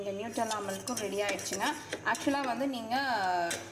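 A metal spoon stirring milky tea in a ceramic mug, with sharp clinks against the mug's sides, mostly in the second half, under a woman's voice.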